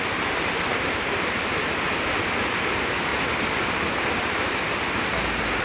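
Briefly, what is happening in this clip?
Swollen, muddy river in flood rushing past below a footbridge: a steady, unbroken rush of water.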